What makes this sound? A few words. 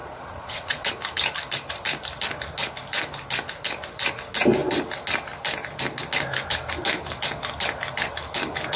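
ear irrigator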